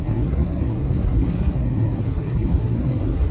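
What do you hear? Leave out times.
Steady low rumble inside the passenger cabin of an Airbus A321 taxiing after landing, its engines running at idle.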